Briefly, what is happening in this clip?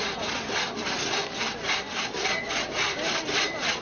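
Hand crosscut saw cutting through a log.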